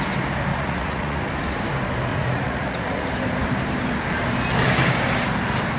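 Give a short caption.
A motor running steadily, a low hum that shifts in pitch a few times, over a steady background rush, with a couple of faint knocks.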